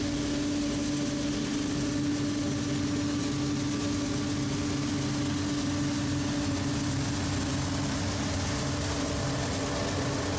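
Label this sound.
diesel locomotive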